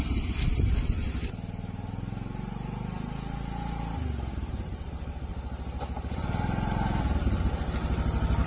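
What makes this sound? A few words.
motorcycle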